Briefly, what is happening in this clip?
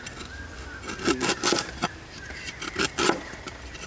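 Heavy cleaver chopping through a galangal root onto a wooden chopping board.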